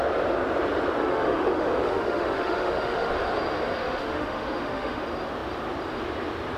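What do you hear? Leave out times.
Jet engine roar from a Boeing 777 freighter with GE90 engines rolling out on the runway just after landing, ground spoilers raised.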